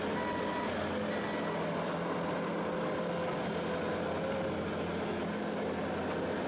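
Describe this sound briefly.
Bobcat S650 skid steer's 74 hp turbo diesel engine running steadily at working throttle while the loader dumps and digs dirt.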